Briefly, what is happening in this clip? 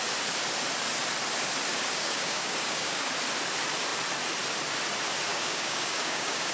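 Water of a mountain stream rushing, loud and steady, with no change from start to finish.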